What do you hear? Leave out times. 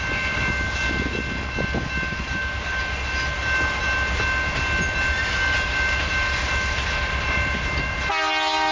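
BNSF diesel freight locomotive's air horn sounding three long blasts, a chord of several tones.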